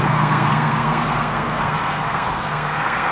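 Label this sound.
engine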